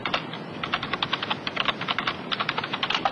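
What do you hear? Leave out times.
Typing on a computer keyboard.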